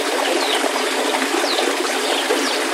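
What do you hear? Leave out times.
Steady trickling, flowing water, like a small stream.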